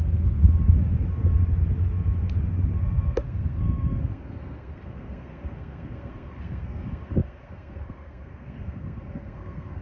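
Low rumble of passing motor traffic, louder in the first half and fading about halfway through, with a faint high tone repeating at an even pace throughout.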